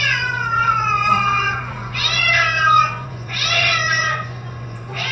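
A cat meowing in protest while being bathed: four long, drawn-out meows, the first sliding down in pitch.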